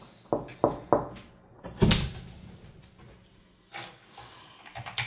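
A few sharp knocks and clicks in a small quiet room: three quick ones about half a second in, a louder one about two seconds in, and a few softer ones near the end.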